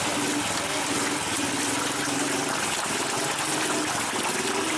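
Several motorcycle engines running as the riders set off, mixed with the chatter of a crowd, a steady dense noise throughout.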